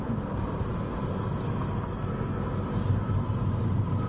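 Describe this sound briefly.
Steady road and engine noise of a car driving along a city street, heard inside the cabin.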